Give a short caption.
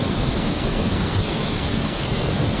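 Whitewater rapid rushing loudly and steadily, heard close up from a kayak in the current.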